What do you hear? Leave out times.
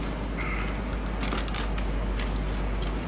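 Small clicks and knocks of a plastic printhead cleaning cassette and its spindle being handled as the used cleaning cloth is pulled off.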